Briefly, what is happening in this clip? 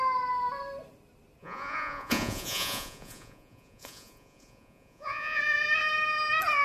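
Tabby cats facing off, one yowling.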